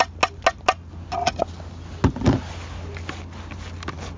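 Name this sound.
bait grinder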